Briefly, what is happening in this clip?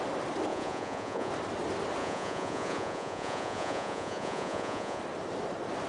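Freight train cars rolling past, wheels clattering steadily over the rail joints.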